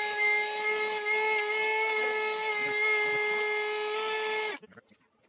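Vacuum cleaner running through a crevice nozzle: a steady high whistling whine over a rush of air. It cuts off suddenly about four and a half seconds in.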